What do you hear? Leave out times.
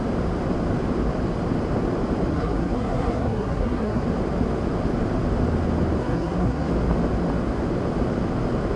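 Steady road, tyre and engine noise heard inside a car cruising at about 45 mph.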